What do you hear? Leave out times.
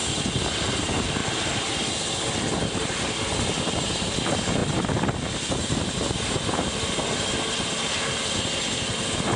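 Eurocopter EC120 Colibri helicopter running on the ground with its main rotor turning. The Arrius turboshaft and fenestron tail rotor give a steady rushing noise with a constant high whine over it.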